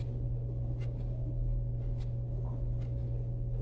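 Pen scribbling across a paper journal page: faint, irregular scratchy strokes.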